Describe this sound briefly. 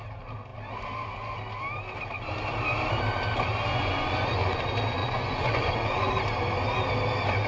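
BAIC rally raid car's engine running hard, heard from inside the cabin.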